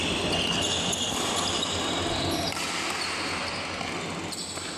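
Badminton rally: sharp racket strikes on the shuttlecock, the clearest about three seconds in, with shoes squeaking on the court floor, over the steady echoing din of a busy sports hall.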